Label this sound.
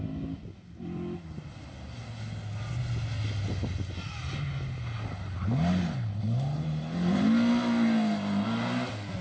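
rally car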